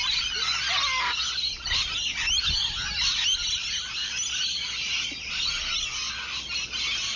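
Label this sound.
parrot flock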